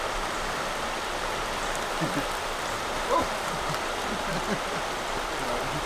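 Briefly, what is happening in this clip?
Steady rush of flowing creek water.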